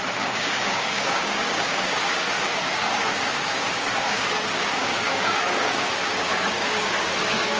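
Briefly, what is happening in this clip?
Steady rushing and splashing of water falling from a small artificial rock waterfall into a pool.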